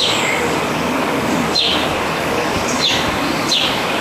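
A bird calling over steady outdoor background hiss: four short chirps that each slide quickly downward, with a thin high whistle near the start.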